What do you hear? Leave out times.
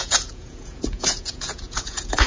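Fingers peeling blue painter's tape and prying open a white cardboard wrap around a clear plastic card case: scattered small clicks, crinkles and scrapes.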